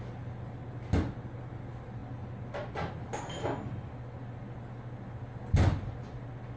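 A few separate knocks and clunks over a steady low hum: one sharp knock about half a second in, a short run of lighter knocks around two and a half seconds in, and a heavier thump about five and a half seconds in.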